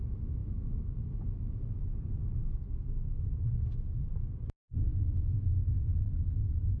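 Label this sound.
car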